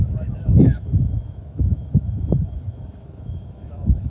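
Gusty wind rumbling on the microphone in an open field, with a few short indistinct sounds, the loudest about a second in.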